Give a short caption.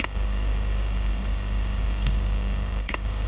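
Three sharp computer mouse clicks over a low steady hum.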